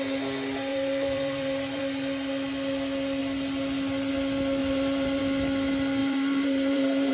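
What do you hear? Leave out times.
DIY CNC router spindle running at a steady whine while a 3 mm end mill cuts slots into an aluminium heat sink block.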